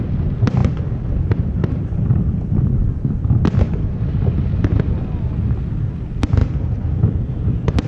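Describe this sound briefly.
Aerial fireworks shells bursting in quick, irregular succession: many sharp bangs over a continuous low rumble.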